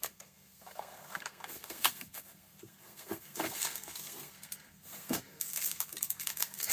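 Packaging crinkling and rustling as items are handled, with irregular crackles and small clicks.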